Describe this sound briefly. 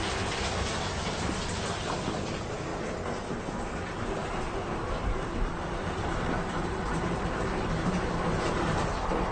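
Water from a hose pouring into a portable toilet's plastic holding tank, a steady splashing rush as the tank is filled with its charge of water.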